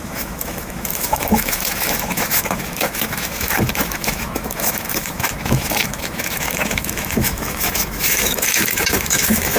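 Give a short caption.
Plastic packaging wrap crinkling and rustling as a parcel is unwrapped by hand, with many small irregular clicks and clinks of broken clay pottery pieces being handled in a steel plate.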